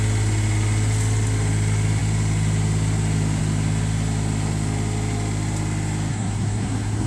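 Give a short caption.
Bolens DGT-1700 diesel lawn tractor engine running steadily while the tractor is driven, still warming up from a cold start near freezing.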